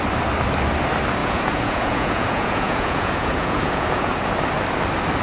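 Rain falling on wet paving stones and the street, a steady even hiss.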